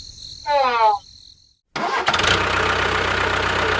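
A short falling tone, a brief silence, then from about two seconds in a loud, steady motor running.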